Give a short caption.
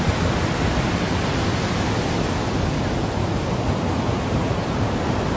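Sea surf breaking and washing up a sandy beach, with a steady low rumble of wind on the microphone.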